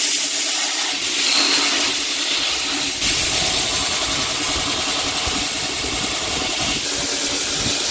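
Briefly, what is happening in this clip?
Belt grinder running with steel held against the abrasive belt.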